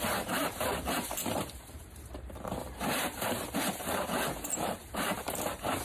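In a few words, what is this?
hand saw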